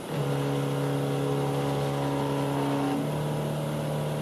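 CNC router's Z-axis drive motor whining steadily as it jogs the spindle and bit down toward the edge-finder plate. The tone changes about three seconds in.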